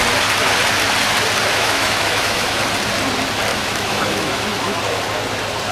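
Steady hubbub of a crowd of visitors: an even, continuous hiss of many overlapping voices and movement, with a faint low hum underneath.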